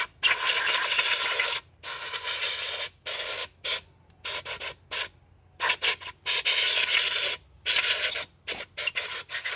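About a dozen loud bursts of hissing, from a fraction of a second to nearly two seconds long, each starting and stopping sharply.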